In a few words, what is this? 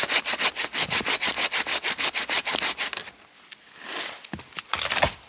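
hand saw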